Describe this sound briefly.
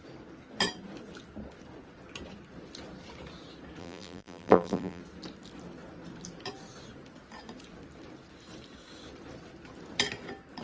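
Eating from steel plates: soft handling of rice and curry, broken by a few clinks of steel tableware.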